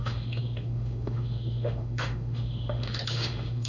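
Mouth sounds of someone chewing and eating fried food, with scattered short, sharp clicks, over a steady low hum.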